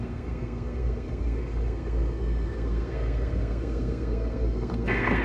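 Steady low rumble and hum of shop background noise. Just before the end a louder sound with pitched tones cuts in abruptly.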